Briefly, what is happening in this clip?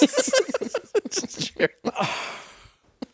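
Several men laughing hard in quick bursts.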